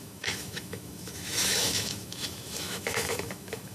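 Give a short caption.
Small plastic building-block pieces of a Tenkai Knights figure being picked up off a table and fitted together by hand: a few sharp clicks.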